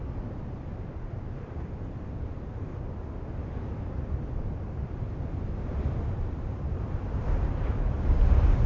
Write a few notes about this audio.
La mer est souvent agité au phare de Ploumanac'h. Les vagues sont assourdissantes. At the Ploumanach lighthouse pretty wild waves crush into the rocks. Getting closer is dangerous. /Oktava mk012 ORTF & SD mixpre & Zoom h4n